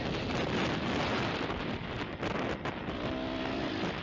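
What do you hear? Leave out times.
Husqvarna dirt bike engine heard from on board, revving up in repeated rising sweeps as it accelerates and dropping back between them.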